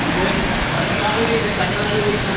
Walking through a flock of pigeons and around of the town square.
Nerja, Málaga, Spain, 4 December 2007, 17:01